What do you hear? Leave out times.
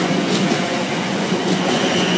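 Class 450 Siemens Desiro electric multiple unit pulling away, its electric traction motors whining over a steady rumble of wheels on the rails.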